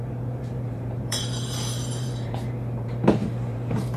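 A serving spoon clinking against a stainless steel soup pot and a bowl as soup is ladled out. There is a ringing clink a little after a second in and a sharp knock near the end, over a steady low hum.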